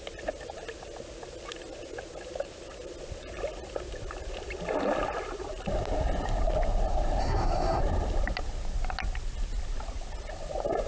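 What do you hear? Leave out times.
Underwater ambience picked up by a submerged camera.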